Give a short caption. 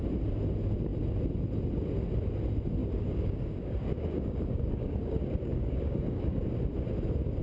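Motorcycle engine running at road speed.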